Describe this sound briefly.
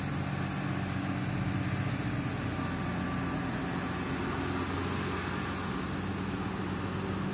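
A heavy truck's engine running with a steady low hum as the truck drives, heard from inside the cab along with road noise.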